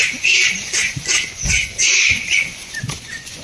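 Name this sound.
monkey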